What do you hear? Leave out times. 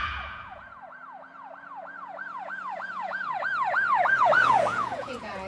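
A swishing hit.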